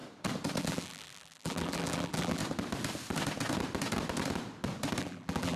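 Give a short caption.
Consumer aerial fireworks bursting overhead.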